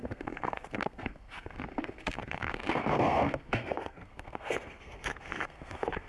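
Irregular clicking and rattling of plastic toy train wagons on their track, close to the onboard camera. The clicks come thick and loudest about halfway through, then thin out again.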